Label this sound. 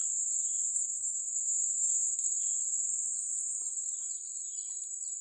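insects and birds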